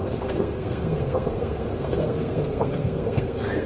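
Interior of an Osaka Municipal Subway 21 series car standing at a station with its doors open: a steady hum from the car's equipment over the platform bustle, with faint voices of people.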